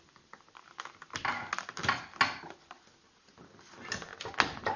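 Clicks and rustling of decorative garden windmill petals being handled and their ends pushed into the windmill's hub, in two short bursts: about one and a half seconds in and again near the end.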